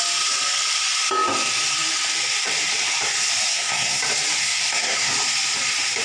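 Freshly washed potato cubes sizzling in hot oil in a frying pan, stirred with a wooden spatula that scrapes and knocks against the pan, with one sharp knock near the start.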